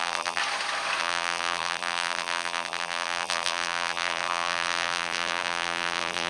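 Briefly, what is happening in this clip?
John Deere 6250R tractor's six-cylinder diesel engine working steadily under load as it pulls a seven-furrow reversible plough through the ground.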